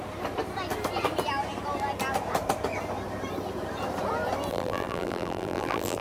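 Miniature ride-on train running along its track: a steady low hum with a run of sharp clicks from the wheels on the rails, busiest in the first half.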